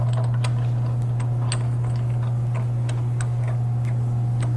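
Small metal clicks and ticks, irregular and a little louder once near the middle, as a threaded steel collar is screwed hand tight onto the punch of a hydraulic hole punch. A steady low hum runs underneath.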